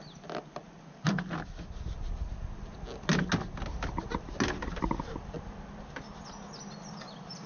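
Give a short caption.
Plastic interior trim panels of a 2002 Subaru Outback being pulled loose by hand: irregular sharp clicks and snaps as the push-pin clips pop free, with rubbing and creaking of the plastic in between.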